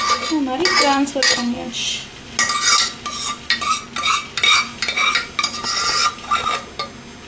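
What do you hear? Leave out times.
A metal ladle scraping and clinking against metal cookware in irregular short strokes, some with a brief ring, as cooked chicken is poured and scooped from one pot into another pan.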